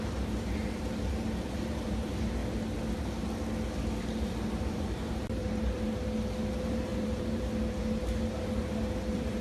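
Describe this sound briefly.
Steady mechanical hum with a constant low drone.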